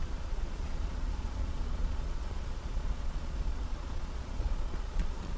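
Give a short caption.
Off-road 4x4 crawling down a rocky dirt trail: a steady low engine-and-drivetrain rumble, with tyres crunching over gravel and stones and an occasional faint click of a rock.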